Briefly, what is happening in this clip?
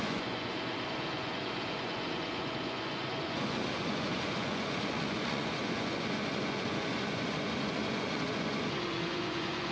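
Tractor's Caterpillar diesel engine running steadily.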